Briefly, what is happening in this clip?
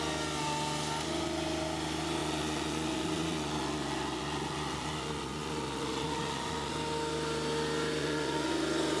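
Yanmar 3TNV70 three-cylinder diesel engine of a John Deere 2653B trim mower running steadily while the mower is driven, with a thin whine above the engine note.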